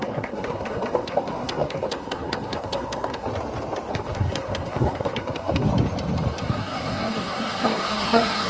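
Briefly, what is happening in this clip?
Narrow-gauge steam locomotive working a train.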